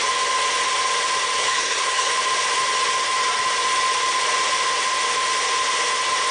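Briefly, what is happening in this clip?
Milling machine with a spiral end mill cutting into a small metal block held in a vise. A steady, even machining whine with a clear ringing tone over a high hiss.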